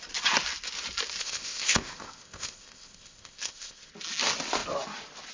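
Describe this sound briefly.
Clear plastic wrap crinkling and tearing as it is pulled off a new tire. It comes in irregular bursts.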